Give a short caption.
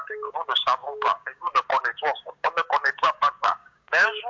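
A caller's voice speaking over a telephone line, thin and narrow-sounding, in steady phrases broken by short pauses. A faint low hum on the line shows in the gaps.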